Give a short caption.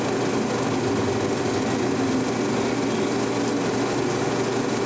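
Film projectors running in a projection booth: a steady mechanical clatter with a constant hum underneath.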